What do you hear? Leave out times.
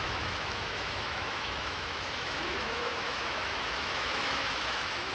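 Heavy rain pouring steadily onto wet paving, an even hiss that does not let up.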